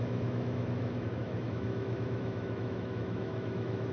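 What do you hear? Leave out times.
Motorhome engine and tyre noise heard from inside the cab while driving at a steady speed.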